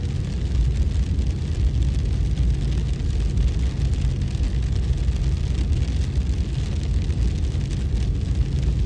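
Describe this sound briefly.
Steady, unchanging noise, strongest in the deep bass with a fainter hiss above it: a brown/white-noise style relaxation track standing in for wind and hail.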